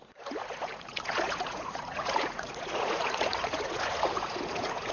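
Many small quick splashes on the lake surface, starting about half a second in, from a swarm of small fish jumping and splashing. A thin steady high whine runs over them.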